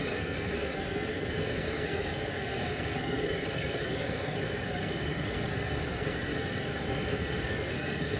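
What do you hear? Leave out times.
Brazing torch flame burning with a steady rushing hiss while a copper refrigerant line is brazed to repair a leak.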